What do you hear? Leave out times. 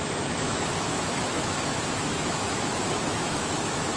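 Fast-flowing river rushing over rocks: a steady, unbroken wash of water noise.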